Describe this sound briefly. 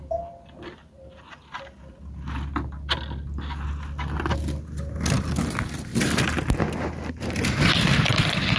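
Dry grass stalks crackling and rustling close to the microphone.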